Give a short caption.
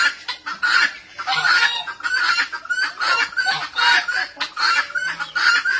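Guineafowl calling in a flock.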